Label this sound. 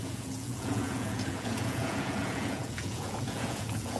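electric drill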